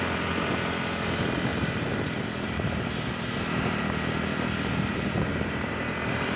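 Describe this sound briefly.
Motorcycle engine running under way with road and wind noise.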